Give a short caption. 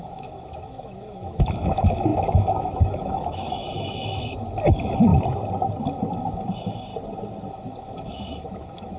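Scuba diver breathing through a regulator underwater.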